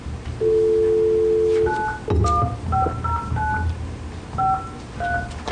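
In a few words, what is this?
telephone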